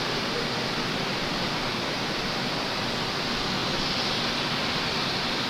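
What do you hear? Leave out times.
Steady, faint hiss with no distinct events: the background noise of a live broadcast's audio feed.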